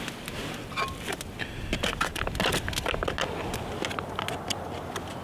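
A foil-lined freeze-dried meal pouch crinkling as a spoon stirs and scoops inside it, with a dense run of sharp crackles and scrapes in the middle.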